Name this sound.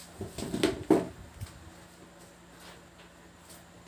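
circuit board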